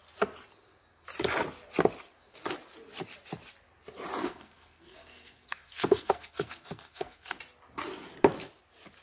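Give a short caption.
A small pointed trowel scraping and knocking against the sides of a terracotta basin as it mixes a wet, grey, mortar-like mix, in irregular strokes.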